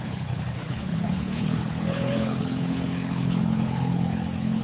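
A motor vehicle's engine running steadily, growing louder about a second in and then holding a low, even drone.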